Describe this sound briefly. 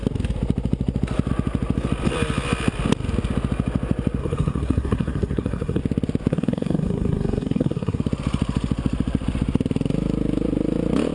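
Kawasaki KX450F four-stroke single-cylinder dirt bike engine running hard on a trail ride, revs rising and falling with the throttle, with tyres scraping and clattering over dirt and rock.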